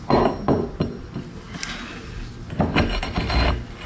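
Hand work on tractor front-axle parts: three sharp knocks in the first second, then scraping and rubbing about three seconds in.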